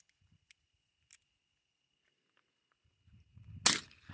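A .31 caliber black-powder percussion pocket revolver, a Colt Wells Fargo model, fires one loud shot just before the end, and the echo trails off after it. Before the shot there are a few light metallic clicks as the revolver is handled and cocked.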